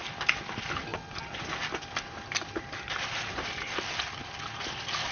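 Chopsticks clicking and tapping against a plastic takeout tray while food is picked up: a string of short, irregular clicks over a faint steady hum.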